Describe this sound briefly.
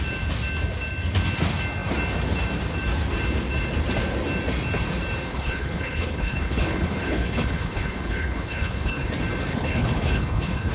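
Freight train cars rolling past at close range, with steady wheel rumble and clicking over the rails, over a level-crossing warning bell ringing steadily.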